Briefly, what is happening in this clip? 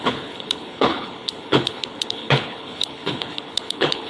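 Footsteps going up wooden stairs and walking on.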